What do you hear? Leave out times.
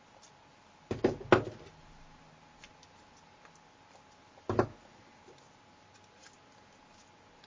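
Small plastic RC-car shock absorbers being handled, compressed and set down on a wooden workbench.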